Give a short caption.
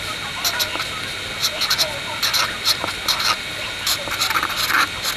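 Black felt-tip marker writing on paper: a quick, irregular run of short scratchy strokes as block letters are drawn.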